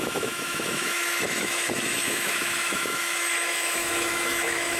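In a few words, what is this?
blender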